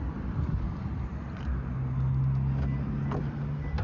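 Rear door of a Toyota Hilux dual cab being unlatched and opened, with a sharp latch click a little after three seconds in, over a steady low engine hum.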